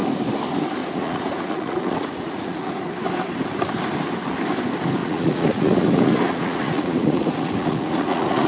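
Wind buffeting a phone's microphone on a ski slope: a steady, low rushing noise that swells somewhat about five and a half seconds in.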